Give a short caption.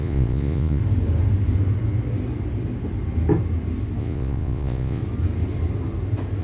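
Corded electric hair clipper running with a steady low buzz.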